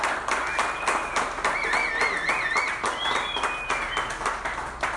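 Applause from a small room of people, many hands clapping irregularly, thinning out near the end. A high wavering call rises over the clapping for a couple of seconds in the middle.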